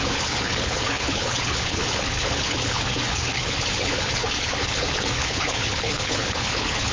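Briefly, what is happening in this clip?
Steady rainfall.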